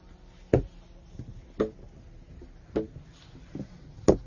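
Footsteps in deep snow: a crunching step about once a second, six or so in all, the loudest near the end.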